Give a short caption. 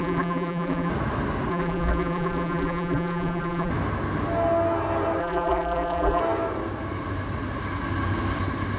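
A CSX freight train led by a GE AC44CW diesel locomotive approaching with a steady rumble.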